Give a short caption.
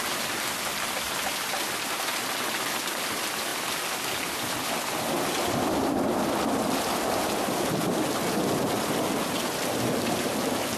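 Steady rain from a thunderstorm, with rolling thunder.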